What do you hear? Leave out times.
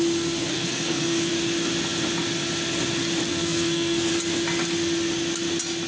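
Pillow packing machine running steadily while it wraps dishwasher tablets in water-soluble PVA film: a steady one-pitch hum over a hiss, with faint clicks from the mechanism. The hiss swells and drops several times.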